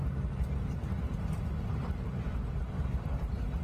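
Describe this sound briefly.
Cabin noise of a Boeing 737-800 rolling along the ground after landing: a steady low rumble with a constant engine hum.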